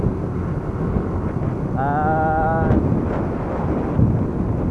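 Wind rushing over the camera microphone on a Bajaj CT100 motorcycle under way, a steady dense rumble with the small single-cylinder engine and road noise buried beneath it.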